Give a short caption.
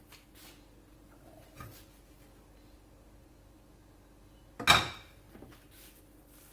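Scattered clinks and knocks of kitchen utensils and cookware.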